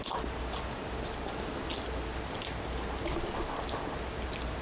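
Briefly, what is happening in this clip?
A person chewing a bite of flaky spinach-and-ricotta pastry: faint soft crunching and wet mouth sounds.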